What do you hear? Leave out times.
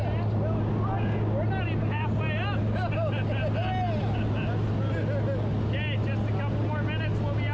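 Steady drone of a turboprop jump plane's engine and propeller, heard inside the cabin during the climb, with a constant low hum. Voices talk over it throughout.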